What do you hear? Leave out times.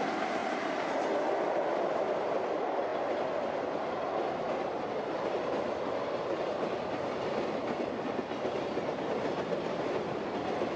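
Freight container trains passing.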